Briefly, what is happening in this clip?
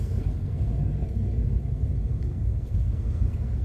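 Classic Chevy truck engines rumbling steadily.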